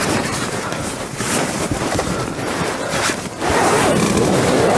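Rustling with short scrapes and a zip as a pop-up camouflage hunting blind is closed from inside. About three and a half seconds in, a louder sound takes over: many short rising-and-falling tones overlapping one another.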